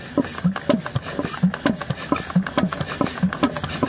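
Petter diesel engine turning slowly, with a regular rasping chuff at about three beats a second.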